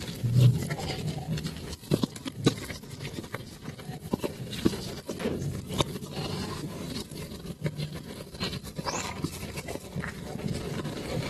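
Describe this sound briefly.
Hands squeezing and kneading soaked, mushy soap lather in a bowl, making soft, irregular wet squelches and crackles.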